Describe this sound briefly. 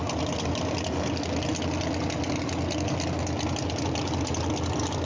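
Top Sportsman drag race car V8 engines.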